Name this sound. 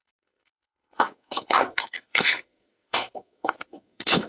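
rifle magazine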